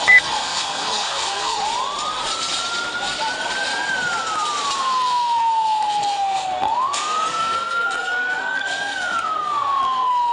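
Emergency vehicle siren on a slow wail: its pitch climbs over about two seconds, then sinks over about three, repeating roughly every five seconds over steady street noise. A short, loud high beep sounds just after the start.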